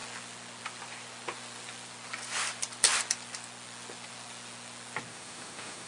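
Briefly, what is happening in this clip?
High-voltage electrical discharge arcing across padauk wood as it burns a Lichtenberg figure: a steady sizzling hiss over a low electrical hum, with scattered sharp crackles and pops.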